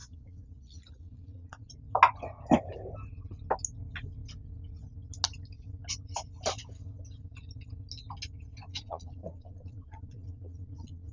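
A whiteboard being wiped with an eraser and then written on with a marker: scattered quiet taps, squeaks and short rubbing strokes, a few louder ones about two and a half seconds in, over a faint steady room hum.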